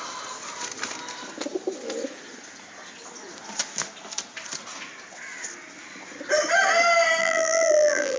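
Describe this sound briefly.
Domestic pigeons cooing in a loft.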